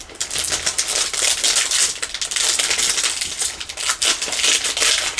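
Foil wrapper of a trading card pack crinkling continuously as hands twist and work it open, with a sharp crackle at the start and another near the end.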